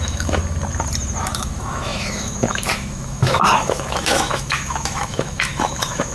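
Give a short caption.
A fork clicking and scraping on a metal tray while spicy papaya salad with squid and noodles is picked up and chewed, with many small clinks and mouth sounds.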